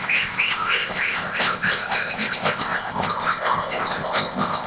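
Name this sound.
duck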